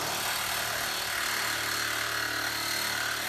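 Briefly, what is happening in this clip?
Reciprocating saw cutting through a car's steel body.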